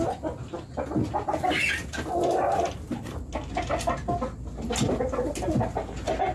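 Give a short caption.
Young chickens clucking on and off, with many short, sharp clicks scattered throughout.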